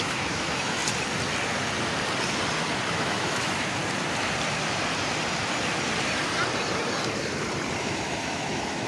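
Muddy floodwater rushing steadily down a stream channel, water pouring out of a burst earthen reservoir dam after heavy rain.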